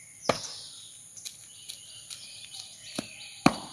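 A cadet's drill footsteps on a dirt parade ground: a sharp foot stamp about half a second in, faint marching steps about two a second, then two sharp stamps close together near the end as he halts.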